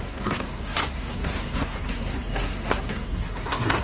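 Irregular knocks, clicks and scrapes of handling in a car's boot: the boot floor cover lifted and the steel spare wheel in its well touched, over a steady low hum.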